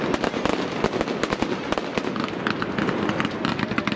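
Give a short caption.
Fireworks display.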